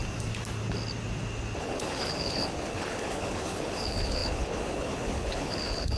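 Forest ambience: a steady high insect drone with short high chirps repeating every one to two seconds. A low hum stops about one and a half seconds in, and low rumbling bumps like wind on the microphone come near the end.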